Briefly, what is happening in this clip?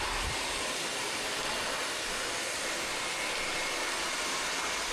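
Roborock Flexi Pro cordless wet-dry vacuum mop running steadily as it is pushed across a hard floor.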